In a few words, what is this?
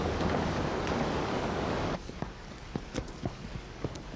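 footsteps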